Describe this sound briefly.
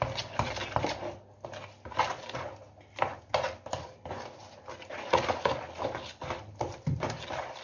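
Wire dough whisk stirring through stiffening yeast dough and flour in a plastic bowl, a quick run of scraping, knocking strokes against the bowl.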